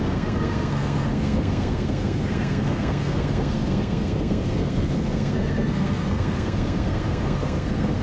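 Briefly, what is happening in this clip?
Wind buffeting the microphone over the rush of a cruiser's wake spray, with the steady drone of the Sea Ray 400 Sundancer's twin engines at cruising speed. The sound holds level throughout.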